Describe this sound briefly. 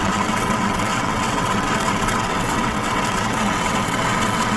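Jeweler's gas soldering torch burning steadily, its flame played over a silver joint to bring the solder to flow: an even hiss with a faint low hum under it.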